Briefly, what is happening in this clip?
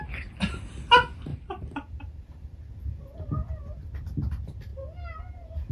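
Cat meowing over and over with a plush toy in its mouth.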